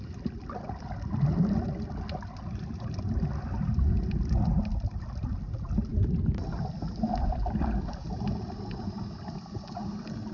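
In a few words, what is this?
underwater water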